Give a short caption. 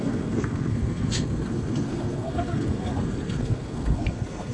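Outdoor airport terminal ambience.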